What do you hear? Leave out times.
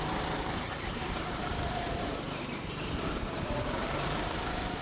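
Go-kart engine running hard on a lap, its pitch climbing and falling again and again as the driver accelerates and lifts for corners, over a steady rush of noise.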